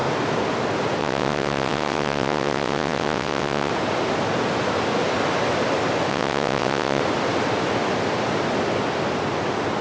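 Steady outdoor rushing noise of wind, with no engine running.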